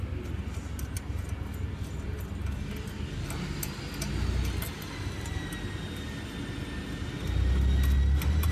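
Light clicks and clinks of small metal parts, spacers and washers, being handled and slid onto the end of a drift trike's rear axle, over a low rumble that swells near the end.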